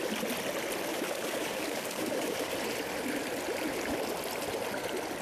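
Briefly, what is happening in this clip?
River rapids rushing steadily over rocks.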